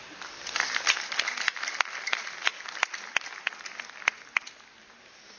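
Audience applauding, swelling about half a second in and dying away into a few scattered claps about four and a half seconds in.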